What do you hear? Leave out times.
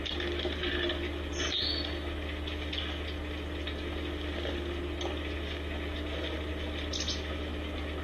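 Light rustling and clattering of hands handling a plywood snowman cutout and its fabric outfit, over a steady background hiss.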